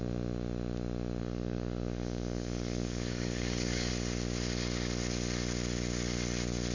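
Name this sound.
hum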